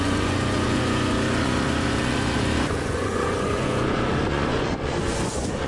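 Yamaha Grizzly 700 ATV's single-cylinder engine running at steady throttle, turning rougher and more uneven about three seconds in.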